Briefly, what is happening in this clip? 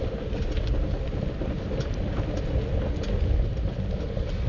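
Steady low rumble of a bicycle riding on a paved street, picked up through a camera mounted on the bike, with scattered light rattling clicks.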